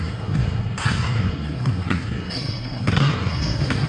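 Basketball bouncing on a hardwood gym floor, the bounces about once a second and echoing in the large hall, with a couple of short high sneaker squeaks past the middle.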